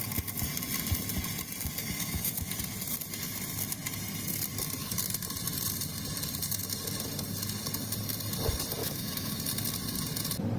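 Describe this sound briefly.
Stick (arc) welding rod crackling and sizzling as it lays a bead over a crack in a truck's rear axle housing.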